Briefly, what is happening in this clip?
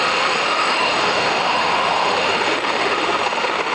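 A formation of military helicopters flying past at low height: steady, loud engine and rotor noise.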